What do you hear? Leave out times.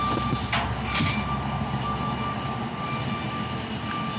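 Crickets chirping in a steady, even pulse over the low hum of idling emergency vehicles.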